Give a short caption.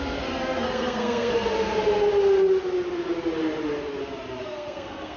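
London Underground 1996 Tube Stock train arriving and braking into the platform. A low rumble gives way to a multi-tone electric whine from its traction motors that falls steadily in pitch as the train slows.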